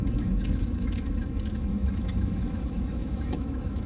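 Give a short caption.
Steady low road and engine rumble heard inside a moving car's cabin, with small light rattles.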